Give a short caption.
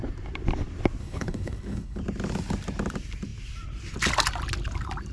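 A largemouth bass is released over the side of a kayak.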